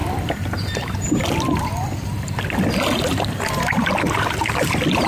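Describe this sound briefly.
Kayak paddle strokes dipping and pulling through calm river water, with soft irregular splashes and drips coming in two spells of strokes and a short lull between them.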